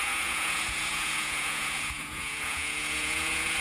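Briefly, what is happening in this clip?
Motorcycle engine running at highway speed, largely covered by a steady, heavy wind rush on the bike-mounted camera's microphone.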